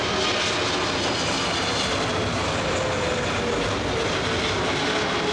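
Jet noise from a Boeing 777-300ER's twin GE90-115B turbofans as the airliner flies past on landing approach with gear down. A loud, steady rush with a faint whine that slowly falls in pitch.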